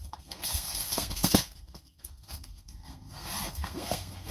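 Zipper on the clear plastic bag of a packaged comforter set being pulled open in two rasping stretches, the first about half a second in and louder, the second near the end, with the plastic crinkling.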